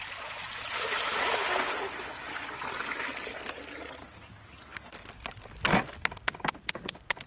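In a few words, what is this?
water pouring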